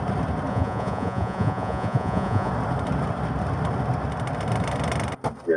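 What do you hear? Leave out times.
Steady road and engine noise heard from inside a moving police patrol car.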